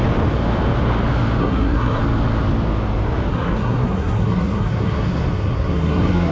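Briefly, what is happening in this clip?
Motorbike engine running steadily while riding along, mixed with road noise.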